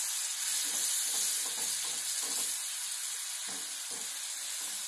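Watery potato curry sizzling in a nonstick frying pan, with a spatula stirring and scraping through it in short irregular strokes over a steady hiss.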